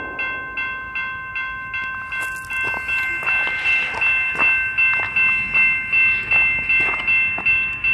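A railroad warning bell rings in a steady rhythm of about two strokes a second, signalling an approaching train. The ringing grows louder partway through, and the tail of a train horn ends just at the start.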